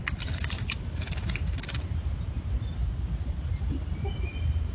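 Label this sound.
bird bathing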